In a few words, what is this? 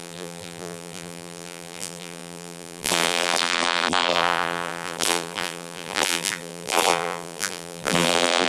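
rifle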